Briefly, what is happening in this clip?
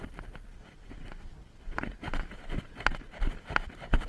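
A person running over grass in airsoft gear.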